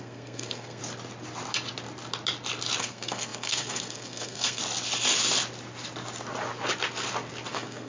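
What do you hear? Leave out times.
Velcro strap being threaded through a foam kiteboard footpad and handled: rustling and small clicks.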